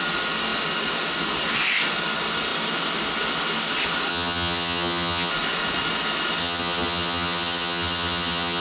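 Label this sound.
MIG welder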